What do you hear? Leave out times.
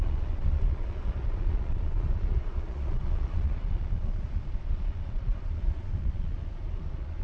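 Boeing 737 jet airliner on final approach and landing, its engines a steady rumble with a faint whine, under heavy wind rumble and buffeting on the microphone.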